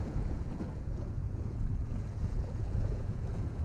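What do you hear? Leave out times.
Wind buffeting the microphone in a steady low rumble, with sea waves washing against the rocks below and swelling louder a few times.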